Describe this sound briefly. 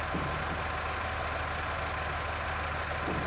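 Heavy diesel engines of the scrapping equipment.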